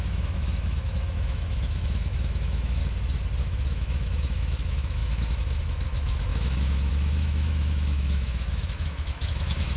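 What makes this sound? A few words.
car engine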